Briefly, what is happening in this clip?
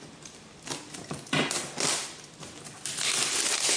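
Clear plastic shrink wrap crinkling as it is torn and peeled off a cardboard box.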